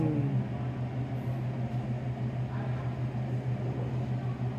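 Steady low hum of a running kitchen appliance motor.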